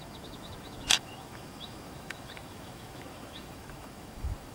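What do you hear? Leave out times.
Small birds calling in the forest over a quiet outdoor hush.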